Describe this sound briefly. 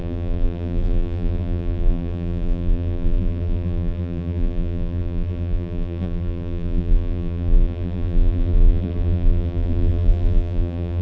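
A car driving at speed, heard from inside the cabin: a steady low rumble of engine and tyres on the road.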